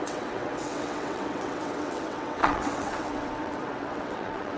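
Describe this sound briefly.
Giant lathe running with a steady machine hum and a faint steady tone, broken by two sharp metallic clanks.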